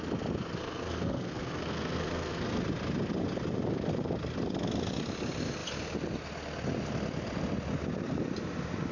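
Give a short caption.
Tractor diesel engine running steadily while its hydraulics raise a tipping trailer loaded with chopped maize.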